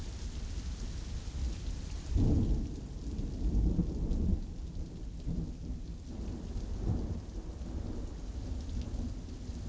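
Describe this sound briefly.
Thunderstorm: steady rain hissing throughout.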